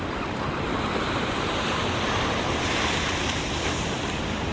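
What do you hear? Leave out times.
Small waves washing over a pebble and rock shore, a steady rushing with some wind on the microphone.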